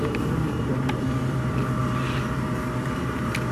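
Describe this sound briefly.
Steady low hum of a convenience store's cooling equipment, with a thin high tone over it and a few faint clicks.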